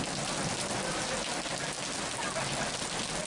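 Heavy rain falling steadily, cutting in abruptly just after the start.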